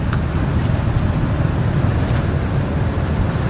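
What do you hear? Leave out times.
Steady low background rumble, like distant traffic or wind.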